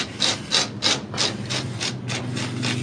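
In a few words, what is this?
cement scraping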